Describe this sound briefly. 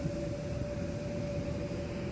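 Jet airliner engines running: a steady rumble with a held whining tone through most of it.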